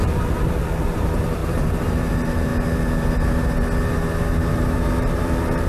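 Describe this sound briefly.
Yamaha RD125LC YPVS single-cylinder two-stroke engine running while the bike is ridden, over a heavy low rumble of wind and road noise. Its note holds steady.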